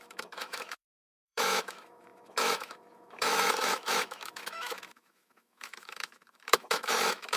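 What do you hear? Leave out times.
Baby Lock Sofia 2 sewing machine zigzag-stitching in short starts and stops, about a dozen bursts with brief pauses between them as the fabric is repositioned.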